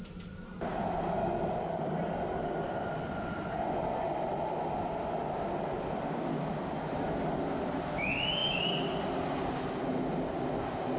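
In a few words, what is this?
metro train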